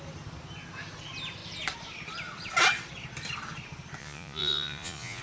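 A ladle stirring thick curried yellow peas in a metal pot, with a few sharp clinks against the pot, over a steady low hum. Chickens cluck and small birds call in the background.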